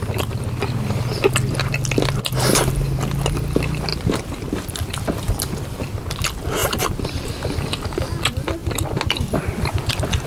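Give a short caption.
Eating sounds: chewing and biting into boiled organ meats, with sharp clicks and scrapes of table knives cutting on the platter and plates.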